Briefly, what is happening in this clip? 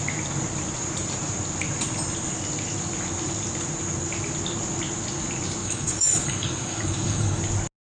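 A steady high-pitched chirring of crickets, with a few sharp clicks and knocks from dough pieces and a fork being handled on a marble rolling board.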